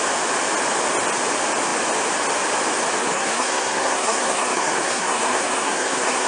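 Small creek waterfall cascading over stepped rock ledges: a steady, even rush of falling water.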